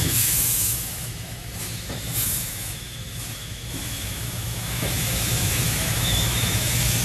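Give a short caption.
Industrial fiber laser cutter cutting aluminum sheet: a steady machine hum under several loud bursts of hissing assist gas.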